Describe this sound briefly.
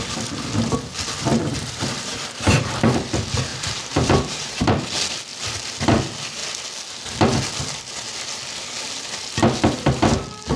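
Gloved hands kneading and rubbing spice marinade into raw chicken legs on a plate: an irregular run of wet squelches and slaps of the meat, with crinkling of the thin plastic gloves.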